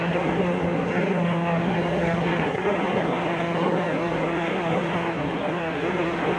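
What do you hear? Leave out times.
Heavy-duty tow truck's diesel engine running steadily to power its crane boom as the wrecked car is hoisted on straps, a constant low drone with no let-up.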